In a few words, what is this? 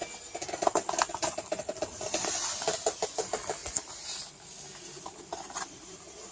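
kitten paws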